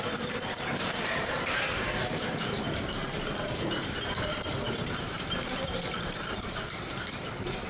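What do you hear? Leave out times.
Glass stirring rods clinking against small glass beakers as a salt is stirred into water to dissolve it: light, irregular clinks and ticks.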